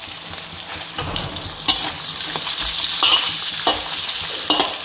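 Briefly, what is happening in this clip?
Beef, garlic and onion sizzling in hot oil in a wok, with a metal spatula scraping and knocking against the pan now and then as the food is stirred.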